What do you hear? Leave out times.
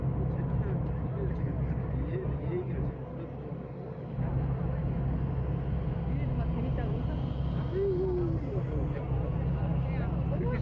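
Ferry engine running under way.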